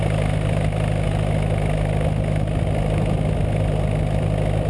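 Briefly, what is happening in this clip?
Cessna 172's piston engine and propeller, heard from under the wing, running steadily at low taxi power.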